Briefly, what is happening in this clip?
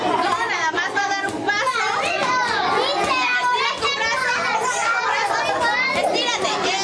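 Many children shouting and chattering at play, their voices overlapping so that no single voice stands out.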